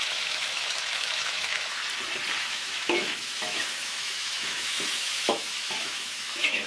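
Diced cured pork sizzling steadily in a cast-iron wok over a wood fire as it is stir-fried, with a few short knocks of the stirring utensil against the wok.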